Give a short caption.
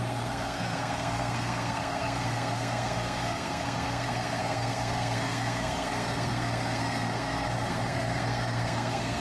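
Arbos 125 combine harvester's Perkins six-cylinder diesel engine running steadily as the machine harvests wheat: a constant low drone that grows gradually louder as it comes closer.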